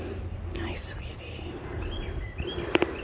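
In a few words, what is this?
bird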